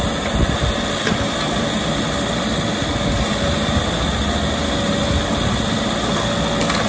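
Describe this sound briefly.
Sumitomo excavator's diesel engine and hydraulics running steadily under load while its five-finger grapple tears down brick walls and roof timbers. Scattered crashes and scrapes of falling bricks and timber come through.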